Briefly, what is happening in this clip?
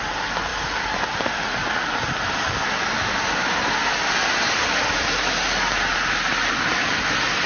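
Steady rain on a city street, with car traffic passing on the wet road.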